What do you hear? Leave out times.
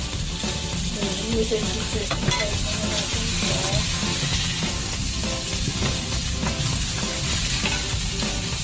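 Pork spare ribs sizzling in hot oil in a non-stick frying pan, fried golden brown, while a wooden spatula and chopsticks stir and lift them out. A few sharp clicks of the utensils come through the steady sizzle.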